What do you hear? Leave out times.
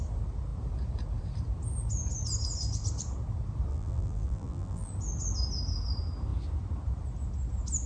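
A small songbird calling over and over: short high stuttering trills alternating with quick falling whistles, over a steady low rumble of background noise.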